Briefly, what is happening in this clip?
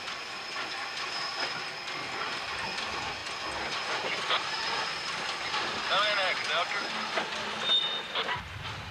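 Norfolk & Western class J 4-8-4 steam locomotive 611 running at speed, heard mostly as loud steam hissing and exhaust noise.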